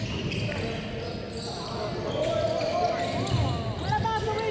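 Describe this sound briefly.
Game sounds on a hardwood gym floor: a basketball bouncing as it is dribbled, sneakers squeaking in short bursts, and players' and spectators' voices, all echoing in the large gym.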